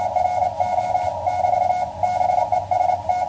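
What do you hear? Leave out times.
HF transceiver receiving Morse (CW) through a narrow filter: a continuous band of static and hiss in the receiver's audio.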